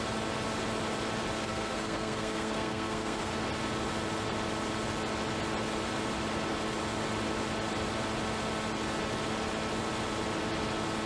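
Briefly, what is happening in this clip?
Motor and propeller of an FPV model aircraft, heard through its onboard camera: a steady droning whine at constant throttle, over a hiss of rushing air.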